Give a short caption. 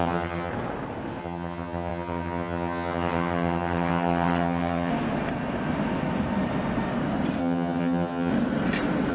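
Tatra T3 trams rolling past close by on street track: a steady rumble of steel wheels on the rails and running gear.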